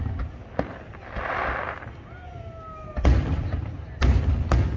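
Aerial fireworks shells bursting overhead: a smaller bang about a second in, then three loud booms in the second half, each trailed by a low rumbling echo.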